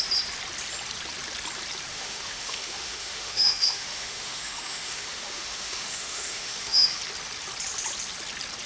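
Shallow woodland stream running steadily over stones. Short high chirps stand out above the water: a pair near the start, another pair about three and a half seconds in, and a single one about six and a half seconds in.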